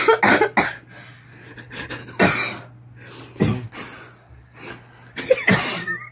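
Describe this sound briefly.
People stifling laughter behind their hands: a series of short, muffled, cough-like bursts of breath.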